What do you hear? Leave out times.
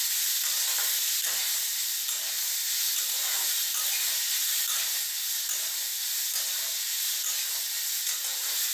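Boiled soya chunks rubbed with salt and turmeric frying in hot oil.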